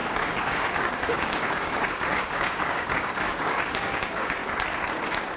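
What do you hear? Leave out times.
Audience applauding steadily: many people clapping at once, keeping up through the actors' bow.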